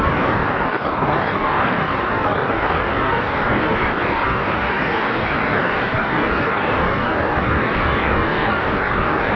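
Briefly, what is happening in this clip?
Onboard sound of a Freewing 737-800 RC jet in flight: a loud, steady rush of airflow over the camera mixed with the running of its electric ducted fans, with a faint steady whine underneath.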